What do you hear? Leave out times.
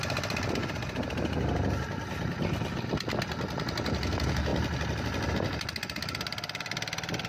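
Small fishing boat's engine running steadily under way.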